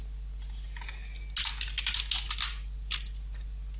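A handful of computer keyboard keystrokes, sharp clicks a fraction of a second apart between about one and a half and three seconds in, as code is pasted into a text editor, over a steady low hum.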